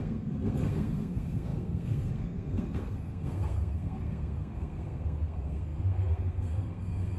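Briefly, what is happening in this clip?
Toronto subway train running through the tunnel, heard from inside the car: a steady low rumble and hum of wheels and motors, with a few sharp clacks over the rails.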